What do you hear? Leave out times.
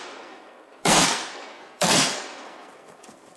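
Gunshots.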